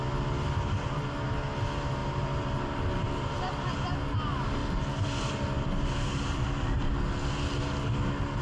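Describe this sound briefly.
Small motorboat's engine running steadily at cruising speed, a constant drone with a low rumble, with repeated splashes of water against the hull as the boat crosses choppy sea.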